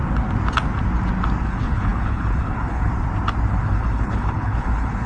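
A few faint metallic clicks as steel washers and a nut are fitted by hand onto a caster's mounting bolt, over a steady low rumble.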